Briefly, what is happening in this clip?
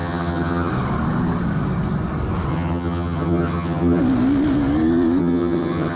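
Motocross bike engine revving up and down as it is ridden round a dirt track, its pitch rising and falling with the throttle over a steady rushing noise.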